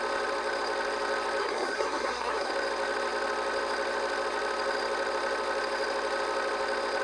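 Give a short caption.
Film projector running with a steady mechanical whir that never changes in level or pitch. It is the sound of the machine playing the silent 8mm home movie while it was being transferred.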